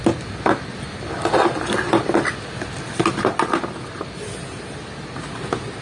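Hard plastic toy-castle parts clicking and clattering as they are handled and pressed into place, a scattering of sharp knocks during the first four seconds.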